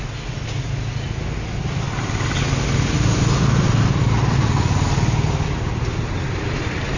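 A road vehicle going by, rising to its loudest about three and a half seconds in and then fading, over a steady low hum.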